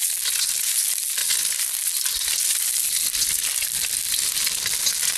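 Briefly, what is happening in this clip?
An egg frying in hot oil in a carbon steel wok: a loud, dense sizzle and crackle that starts the moment the egg goes in and slowly eases off.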